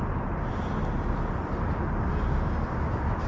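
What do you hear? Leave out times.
Outdoor ambience.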